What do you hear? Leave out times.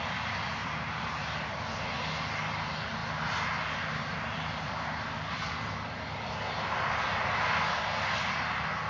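Case IH combine running as it harvests soybeans: a steady engine hum under a rushing noise from the header and threshing, swelling and fading several times.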